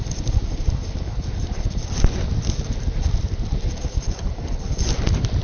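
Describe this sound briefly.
Snow crunching and scraping under a dog-drawn sled gliding behind a team of huskies, an irregular crackly patter throughout.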